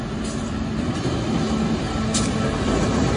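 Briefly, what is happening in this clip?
Aurizon diesel-electric locomotive 2836 leading an intermodal container train past at close range: a steady engine rumble that grows louder as it draws level, with five sharp clicks from the passing train.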